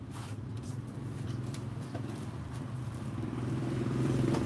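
Motor scooter engine running on the street, growing louder toward the end as it comes close, with a few light knocks.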